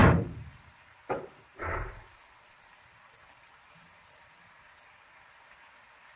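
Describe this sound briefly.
A spatula knocked against a steel cooking pot.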